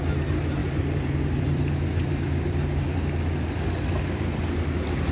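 A steady low engine drone, even and unbroken.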